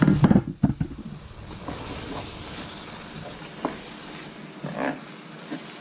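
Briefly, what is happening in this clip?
Lamb mince and potato curry sizzling in a frying pan while a wooden spoon stirs and scrapes through it. There are a few short knocks of the spoon against the pan.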